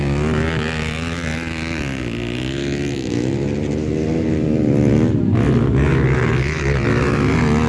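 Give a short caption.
Several 250cc four-stroke motocross bikes racing on a dirt track, their engines overlapping and revving up and down as the riders work the throttle.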